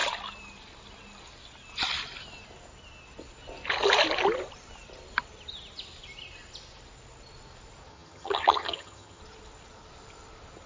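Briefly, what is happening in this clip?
Hooked carp splashing at the water's surface while being played to the landing net: four separate bursts of splashing.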